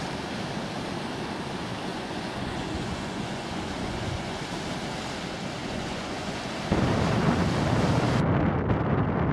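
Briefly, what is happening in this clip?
Wind buffeting the microphone in gusts over a steady rushing noise of a shallow river running over rocks and rapids.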